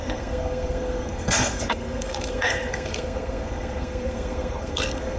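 A few light knocks and clinks of a wooden spoon and a plastic scoop against a glass bowl as thin barley rabdi is stirred and ladled out. The knocks come scattered, over a faint steady hum.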